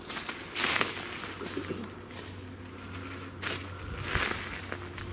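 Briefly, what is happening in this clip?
Footsteps crunching through dry leaf litter and twigs on a forest floor, in irregular crunches and crackles.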